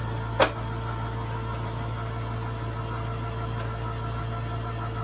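Ladder hoist's winch motor running steadily, hauling the platform with a man standing on it up the ladder. There is a single sharp click about half a second in.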